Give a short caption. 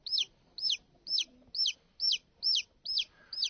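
Newly hatched chick peeping steadily.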